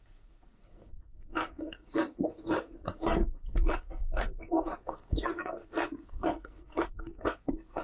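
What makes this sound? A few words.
chewing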